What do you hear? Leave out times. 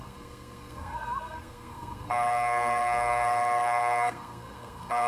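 Horn of an American Flyer Santa Fe PA/PB model diesel locomotive sounding two long, steady, buzzy blasts.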